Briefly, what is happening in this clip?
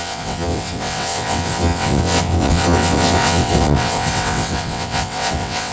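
An engine running.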